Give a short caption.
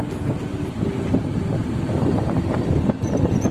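Motorcycle engine running while riding, mixed with wind buffeting the microphone in a dense, fluttering rumble.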